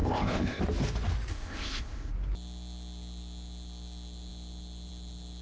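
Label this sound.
electrical hum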